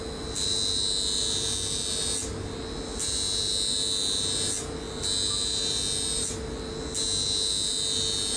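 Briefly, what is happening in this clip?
High-frequency facial wand buzzing as its glass electrode is worked over the skin.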